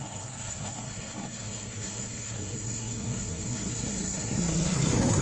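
A motor vehicle's engine approaching and passing close by, swelling to its loudest about five seconds in, then cut off abruptly near the end.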